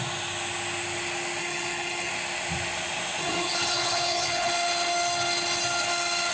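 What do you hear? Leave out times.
CNC router spindle running at a steady whine while its bit cuts through a wood board, with a rough cutting noise from the chips.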